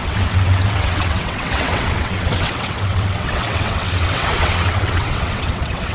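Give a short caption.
Toyota HiAce minibus driving, its engine a steady low hum under road and wind noise, heard from inside the vehicle.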